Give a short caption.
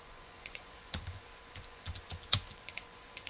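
Computer keyboard typing.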